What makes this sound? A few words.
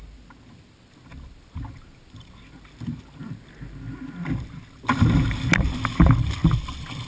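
water splashing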